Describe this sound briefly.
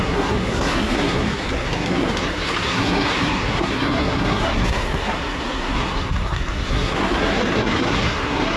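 Sea surf washing on the shore in slow swells, with wind buffeting the microphone.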